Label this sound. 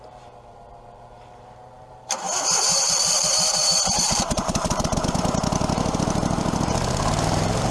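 paramotor engine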